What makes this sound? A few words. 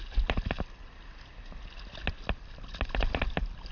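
fish splashing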